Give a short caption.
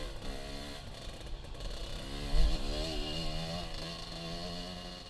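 Yamaha DT 125 two-stroke single-cylinder dirt bike engine revving up and down as it is ridden along a trail, the pitch climbing and falling with the throttle.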